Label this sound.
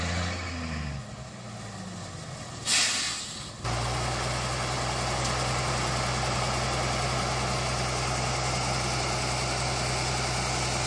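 vehicle engine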